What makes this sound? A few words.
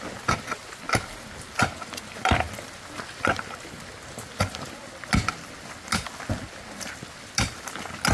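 pickaxe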